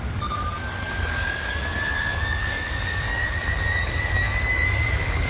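Airbus A310's jet engines spooling up for the takeoff roll: a whine that rises slowly in pitch over a steady low rumble.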